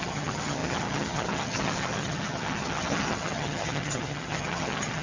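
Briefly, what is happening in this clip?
Powerboat's engine running steadily, with water churning in its wake and wind buffeting the microphone.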